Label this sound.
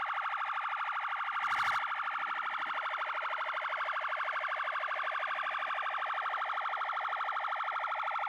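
police siren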